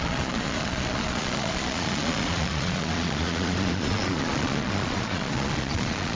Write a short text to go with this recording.
Urban soundscape in the morning of the pontevedra neighborhood in the city of Bogota, where you can hear the sound of the wind and traffic, where you can hear the sounds of cars and motorcycles. You can also hear the sound of street vendors and some voices of passersby.